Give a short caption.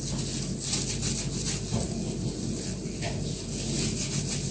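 Disposable plastic gloves rustling and rubbing as hands shape mashed-potato croquettes and roll them in breadcrumbs: soft, irregular brushing sounds over a steady low hum.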